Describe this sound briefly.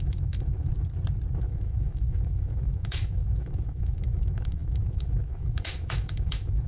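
Fire burning in a fireplace.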